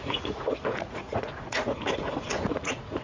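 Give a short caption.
Close-miked eating.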